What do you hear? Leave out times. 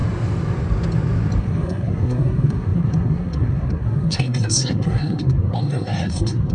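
Road and engine noise heard from inside a moving car: a steady low rumble.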